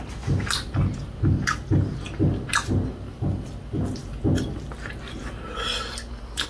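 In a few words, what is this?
chewing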